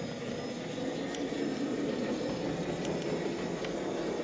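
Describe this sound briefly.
HO scale model train running on the track.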